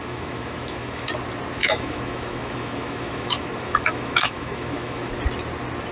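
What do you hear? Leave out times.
Tarot cards being hand-shuffled: some fifteen sharp clicks and snaps at irregular intervals as the cards strike and tap against each other.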